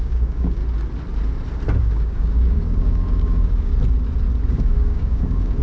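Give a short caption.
Car driving on a wet road, heard from inside the cabin: a steady low rumble of engine and tyres.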